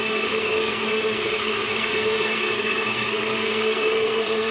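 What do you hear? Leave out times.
Countertop blender running at a steady whir as it blends a milky liquid mixture.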